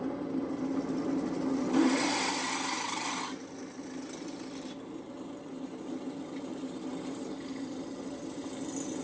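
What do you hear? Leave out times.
Drill press running and drilling a new hole through a golf cart roof-brace tube: a steady motor hum.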